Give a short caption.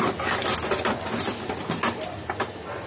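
Hard plastic scanner casing being pried apart and handled: irregular clicks and knocks as the shell panels flex, unclip and bump together. A few sharper knocks stand out.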